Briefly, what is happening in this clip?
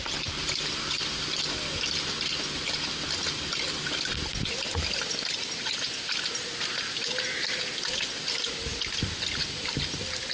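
German Shepherd lapping water from a stainless-steel bowl: a long, quick run of wet laps.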